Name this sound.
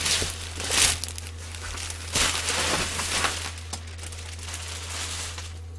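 plastic bag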